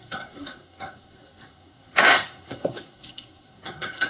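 A metal wrench clicking and clinking against a threaded metal fitting as the joint on a carpet-cleaning wand's valve is tightened down to its seat, a few light ticks with one sharper clank about two seconds in.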